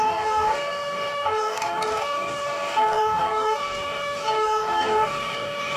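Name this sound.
siren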